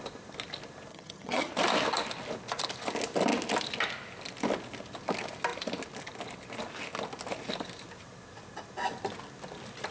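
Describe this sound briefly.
A wiring harness in corrugated plastic loom being fed by hand through the firewall opening.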